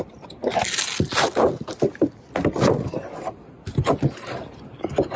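A wooden stick scraping and dabbing thick black rubberized roof patch onto a corrugated metal roof: a run of irregular scrapes and sticky clicks.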